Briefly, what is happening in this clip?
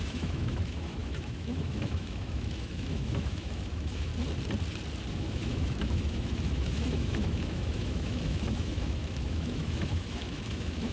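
Very heavy rain pouring down steadily, with scattered sharp drop hits close by and a deep continuous rumble underneath.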